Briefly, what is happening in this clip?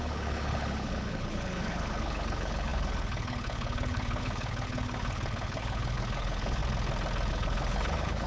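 Ford 555 backhoe loader's engine running while the loader carries a bucket of dirt, its note changing with throttle and load several times, with a few short knocks of the machine working.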